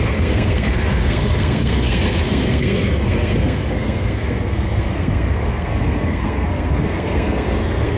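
Norfolk Southern freight train's boxcars rolling past close by: steady noise of steel wheels running on the rails.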